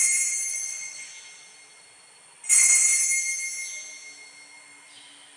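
Altar bell struck twice, about three seconds apart, each stroke ringing out and fading; it marks the elevation of the chalice at the consecration.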